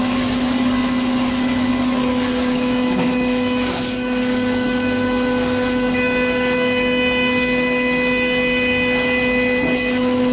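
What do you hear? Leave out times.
CNC milling machine cutting a bar held on a fourth-axis rotary table under a coolant spray: a steady hum with a pitched tone and a hiss.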